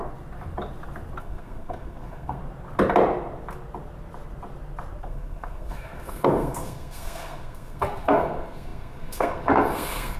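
Steel screws being driven by hand with a screwdriver through a metal L hinge into a wooden cabinet: a run of small irregular clicks and scrapes, with several louder knocks against the wood.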